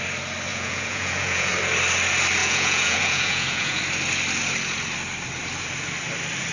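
Vehicle engine running steadily, with a rushing noise that swells about a second in and eases after about five seconds.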